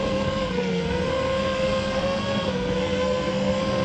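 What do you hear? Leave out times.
Brushless motors and propellers of a Spedix Black Knight 210 racing quadcopter whining steadily, heard from its onboard camera. The pitch dips and recovers a few times as the throttle changes.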